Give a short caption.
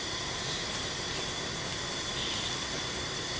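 Steady low hiss of room noise, with a few faint soft rustles as kittens wrestle on a rug.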